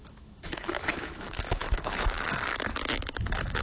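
Handling noise on an action camera: from about half a second in, fingers grip and rub the camera body right at its microphone, giving dense crackling, scraping and knocks.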